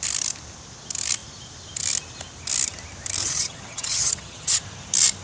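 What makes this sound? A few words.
ratchet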